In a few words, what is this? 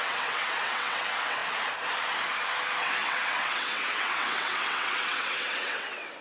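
vacuum cleaner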